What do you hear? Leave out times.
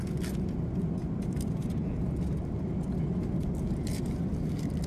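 Steady low rumble of a moving vehicle, with scattered light rattling clicks.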